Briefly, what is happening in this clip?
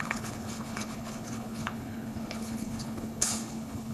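Dry crackers being handled and set down on a wooden board: light scattered taps and rustles.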